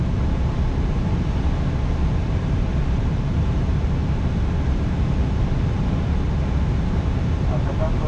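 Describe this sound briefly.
Steady flight-deck noise of an airliner on final approach: an even, deep rumble of airflow and engines heard inside the cockpit, unchanging throughout.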